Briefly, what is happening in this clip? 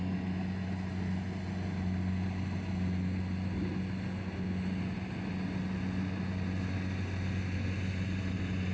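Kubota DC-70 Plus combine harvester running steadily while cutting and threshing rice: a loud, steady engine hum over dense machinery noise.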